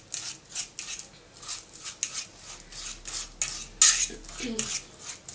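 Ripe bananas being mashed by hand in a stainless steel pot, a quick run of strokes against the metal, about three a second.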